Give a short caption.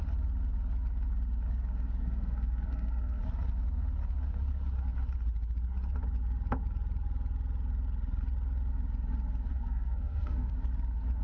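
Side-by-side UTV engine running steadily while driving the trail, a deep even drone with a few faint clicks and rattles scattered through.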